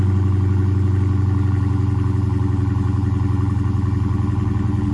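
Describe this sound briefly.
2020 Dodge Charger SRT Hellcat Widebody's supercharged 6.2-litre HEMI V8, cold-starting through its stock exhaust.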